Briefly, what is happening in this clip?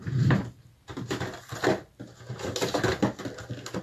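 Irregular clicks, taps and rustling from a small die-cast model car being handled and turned in the fingers close to the microphone.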